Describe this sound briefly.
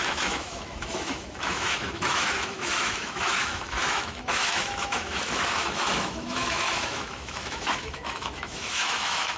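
Goats bleating, in a dense run of short calls.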